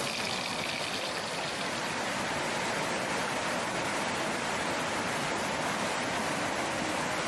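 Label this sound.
river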